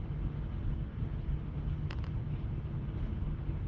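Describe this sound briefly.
Airbus A380 cabin noise while taxiing: a steady, loud low rumble of the engines and the aircraft rolling along the taxiway, heard inside the cabin, with a few faint clicks.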